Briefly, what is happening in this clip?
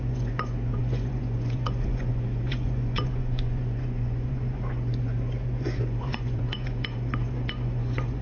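A wooden spoon scraping and knocking against a ceramic bowl of fried rice.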